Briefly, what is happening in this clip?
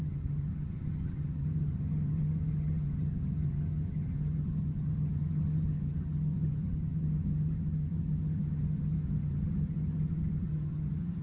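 A 2023 Toyota Avanza 1.3 CVT cruising at steady highway speed, heard from the cabin: a constant low drone of engine and road noise.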